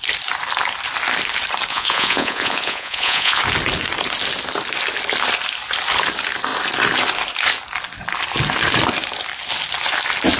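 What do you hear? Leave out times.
Crunchy slime mixed with plastic bag pieces and beads being kneaded and squeezed by hand: a continuous crinkling and crackling with sharp crunchy snaps.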